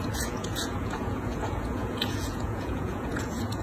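A baby macaque biting and chewing watermelon: scattered short wet crunches and clicks over a steady low background noise.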